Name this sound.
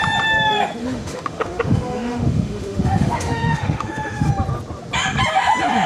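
chicken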